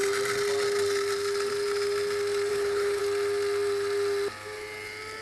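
A small electric motor spins up and runs steadily with a strong hum. About four and a half seconds in, its level drops and its pitch steps up, then keeps creeping higher.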